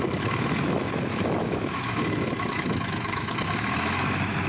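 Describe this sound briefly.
Sonalika DI 42 tractor's diesel engine running steadily.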